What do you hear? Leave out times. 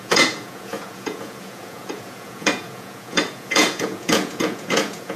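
Ceramic plate knocking on a plastic high-chair tray as a toddler pats and wipes it with a napkin.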